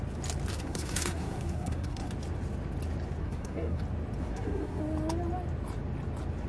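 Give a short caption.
Eating sounds: a wrapped sandwich being bitten and chewed, with its paper wrapper crinkling in scattered crackles, over a steady low hum.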